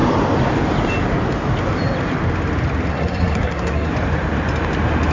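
Steady city traffic noise, a low rumble of passing motor vehicles. A few short high chirps come through, and a light rapid ticking appears about halfway through.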